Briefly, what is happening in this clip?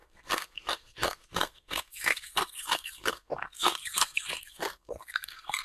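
Ice being bitten and chewed close to the microphone.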